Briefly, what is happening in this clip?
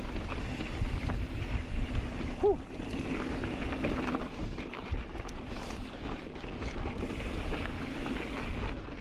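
Kona Process 134 mountain bike riding a rough dirt trail.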